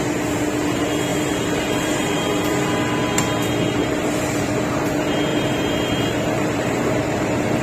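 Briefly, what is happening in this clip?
Automatic flux-and-soldering machine running.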